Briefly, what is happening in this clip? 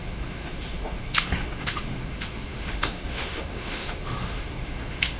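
A man chewing mouthfuls of rice and instant noodles eaten by hand, with irregular wet clicks of lips and mouth throughout, over a steady low hum.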